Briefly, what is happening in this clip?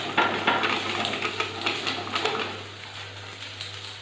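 Popcorn popping in hot oil and salt in a pan: a steady frying sizzle with scattered sharp pops, thinning out as the batch is nearly done.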